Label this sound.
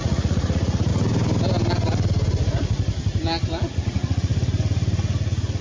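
engine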